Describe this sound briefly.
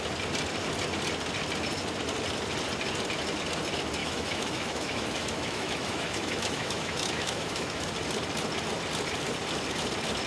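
ČSD class 423.0 steam tank locomotive under way, heard from inside its cab: a steady rush and mechanical clatter of the running gear and rails.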